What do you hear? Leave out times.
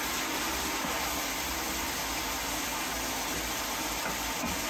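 Chunks of mutton sizzling as they fry in a pressure-cooker pan, being browned until their colour changes, with a steady hiss. A wooden spoon stirs them and knocks against the pan now and then.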